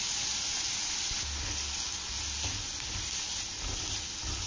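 Chopped onions, tomatoes and green chilli-ginger-garlic paste sizzling in oil in a nonstick frying pan as they are sautéed and stirred with a silicone spatula, with a light click of the spatula against the pan about three seconds in.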